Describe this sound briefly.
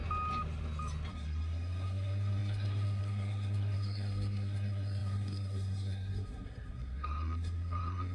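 Diesel engines of a dump truck and a small Komatsu bulldozer running.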